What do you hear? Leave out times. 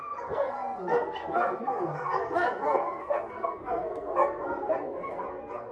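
A pack of dogs howling together in chorus, many voices overlapping and sliding up and down in pitch.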